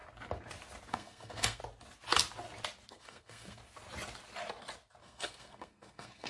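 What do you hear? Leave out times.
A kraft cardboard box being handled: its paper sleeve sliding off and the tucked end flap being worked open, giving a string of short, irregular papery scrapes and rustles.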